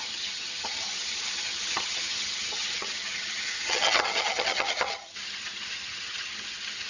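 Chicken curry sizzling in a frying pan while a wooden spoon stirs it, with a few knocks of the spoon against the pan. About three and a half seconds in comes a second of louder, brisker stirring and scraping, then steady sizzling again.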